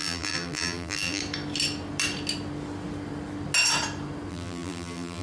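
Metal spoon tapping and clinking against a bowl and a small container as minced garlic is scraped into a chopped salad: a quick run of light taps, then a single louder clink a little before four seconds.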